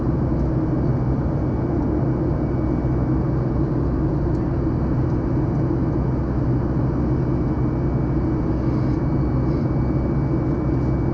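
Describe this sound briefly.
Boeing 737 MAX cabin noise in flight, heard beside the wing: a loud, steady rush of its CFM LEAP-1B engine and airflow, heaviest in the low range.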